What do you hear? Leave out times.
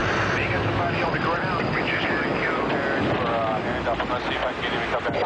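Steady AH-64 Apache helicopter engine and rotor noise heard from the cockpit, with crew voices talking over the radio intercom during a target run.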